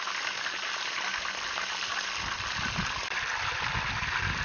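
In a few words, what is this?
frying oil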